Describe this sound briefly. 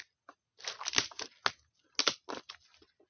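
Dry twigs and leaf litter snapping and crunching in irregular bursts.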